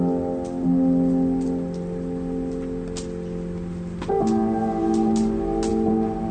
Camp Exodus - Balz is playing the tapes at the Camp Exodus
camp exodus is a performative architecture, a temporary laboratory, an informative space station in the format of a garden plot.
orientated on the modular architectures and "flying buildings", the camp exodus compasses five stations in which information can be gathered, researched, reflected on and reproduced in an individual way. the camp archive thus serves as a source for utopian ideas, alternative living concepts, visions and dreams.
Balz Isler (Tapemusician) was invited to experiment with Gordon Müllenbach (Writer).
2 August, ~17:00